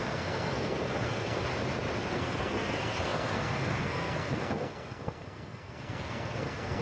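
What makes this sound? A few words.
motorbike traffic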